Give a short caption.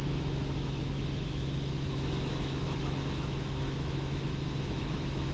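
Helicopter in flight: a steady, loud drone of engine and rotor, with a constant low hum and a faint high whine above it.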